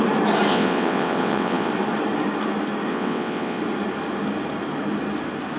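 Kittel steam railcar and its coach running away along the track: a steady rumble that fades as the train recedes, with two short hisses, about half a second in and near the end.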